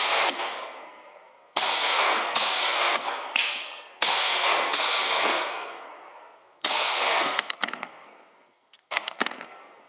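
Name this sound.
pistol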